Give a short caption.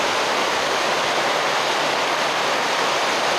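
A mountain stream rushing steadily over rocks: a continuous, even water noise.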